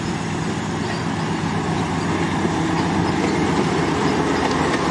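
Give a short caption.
Narrow-gauge diesel locomotive running past with a train of coaches: a steady engine drone, with the wheels clicking over the rail joints.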